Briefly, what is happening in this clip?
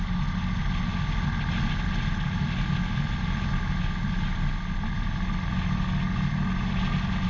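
Harley-Davidson Dyna Fat Bob's V-twin engine running steadily at low revs, heard up close from a camera mounted on the bike.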